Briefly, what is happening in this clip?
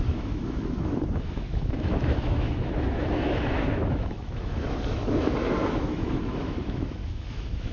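Wind rushing over the microphone during a downhill run on snow.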